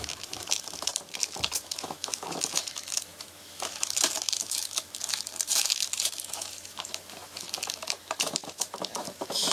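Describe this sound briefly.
Doll packaging crinkling and rustling with a rapid run of small clicks and rattles as a doll is worked loose from its box.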